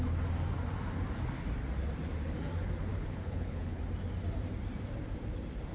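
Steady low rumble of road traffic in the city, with no distinct single event standing out.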